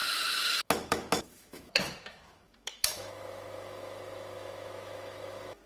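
Coffee grinder running for about a second, then several sharp metallic knocks and clicks as the portafilter is handled and locked into the espresso machine. The espresso machine's pump then hums steadily for about three seconds while the shot pours, and stops suddenly.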